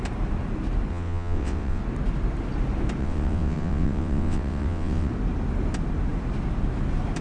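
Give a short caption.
Steady low rumble of a car driving on a snow-covered road, heard from inside the cabin.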